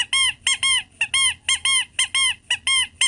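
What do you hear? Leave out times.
Leg-extension machine squeaking with each fast rep.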